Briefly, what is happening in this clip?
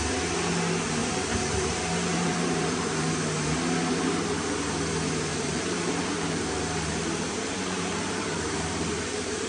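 Shark NZ850UKT corded upright vacuum cleaner running steadily during floor cleaning, a continuous motor hum with airflow noise.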